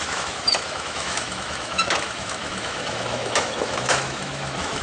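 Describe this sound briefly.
Small motorcycle engine running steadily, with several sharp clicks and knocks over it.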